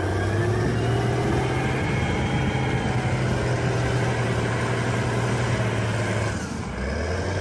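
Caterpillar 990 wheel loader's diesel engine running steadily with a low hum while the machine pushes its bucket into a pile of earth. The engine note drops lower about seven seconds in.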